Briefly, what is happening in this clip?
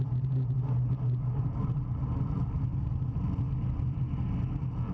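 Heavy wind noise on the microphone of a camera riding along in a bicycle race in strong wind: a loud, steady low rumble, with a few faint clicks.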